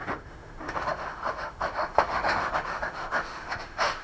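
Scissors cutting through a sheet of A4 paper in a series of snips, with the paper rustling as it is handled.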